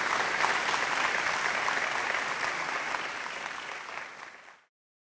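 Audience applauding, a dense patter of many hands clapping that fades away and cuts off about five seconds in.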